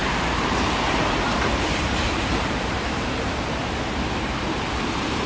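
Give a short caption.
Road traffic under a flyover.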